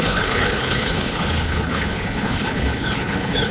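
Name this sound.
truck engine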